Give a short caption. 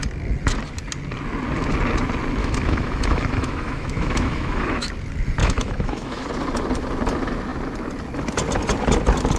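2022 Nukeproof Dissent Comp full-suspension mountain bike riding fast downhill: knobby tyres rolling over dirt and gravel, with constant rattling and many small knocks from rough ground and a steady low rush of wind over it.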